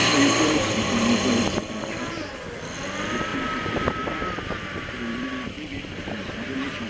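Portable fire pump engine running hard, its pitch wavering, then dropping off sharply about one and a half seconds in as the water jets die away; quieter, rougher running follows.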